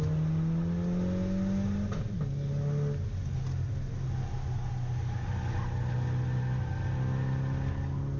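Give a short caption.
Turbocharged four-cylinder car engine heard from inside the cabin under hard acceleration.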